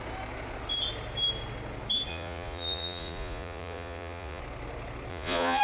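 Fire truck's diesel engine idling as a steady low rumble, with several short high-pitched squeals in the first half and a loud burst of compressed-air hiss from the air brakes near the end.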